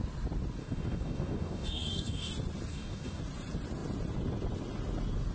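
Steady low rumble of wind buffeting the microphone and road noise from a moving vehicle, with a brief high-pitched sound about two seconds in.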